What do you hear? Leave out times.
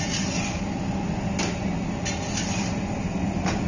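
Steady low hum of an industrial conveyor bread oven running.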